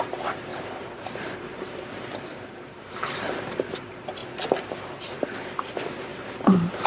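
Fabric rustling and rubbing as layers of a sewn purse are pulled and pushed through a turning gap by hand, with small scattered clicks and a louder swell of rustling midway. A brief vocal sound near the end.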